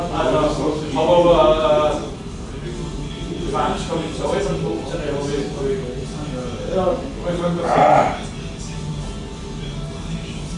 graz iv. - gasthaus k. gartner
gasthaus k. gartner
26 November 2009, ~20:00